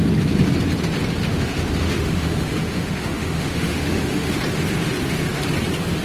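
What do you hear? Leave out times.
Heavy thunderstorm downpour: rain falls steadily and hard.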